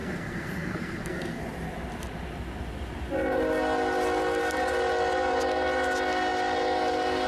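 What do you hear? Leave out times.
Norfolk Southern freight locomotive's air horn sounding the grade-crossing signal: two long blasts, a short one and a final long blast, over a steady low train rumble.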